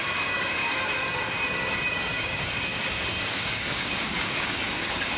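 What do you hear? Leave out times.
Union Pacific double-stack intermodal well cars rolling past: a steady loud rumble of steel wheels on the rails, with several steady high ringing tones held over it.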